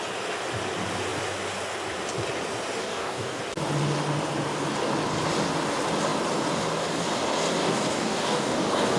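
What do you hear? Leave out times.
Outboard-powered motorboat running fast through choppy water.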